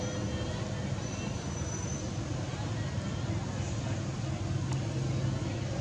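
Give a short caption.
Continuous outdoor background noise: a steady low rumble under a dense hiss, with many short faint chirps scattered through it.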